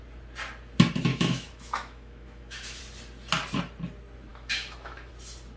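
Chopped green chilies tipped from a plastic colander into a blender jar, the colander knocking against the jar: a sharp knock about a second in with a short clatter after it, then a rustle and a few lighter knocks.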